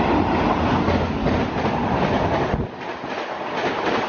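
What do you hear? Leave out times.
Express passenger train passing at speed: a loud rush of noise with the wheels clattering rapidly over the rail joints.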